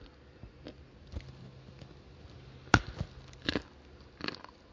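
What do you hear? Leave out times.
Dry lumps of multani mitti (fuller's earth clay) being bitten and chewed close to the microphone: irregular sharp crunches and snaps.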